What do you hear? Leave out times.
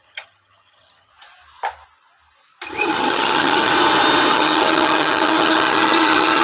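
A few sharp clicks of handling.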